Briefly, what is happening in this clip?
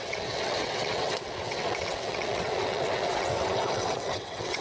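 Wind rushing over a handlebar-mounted camera's microphone and tyre noise while riding an electric bicycle along a paved road. Scattered clicks and rattles from bumps in the surface.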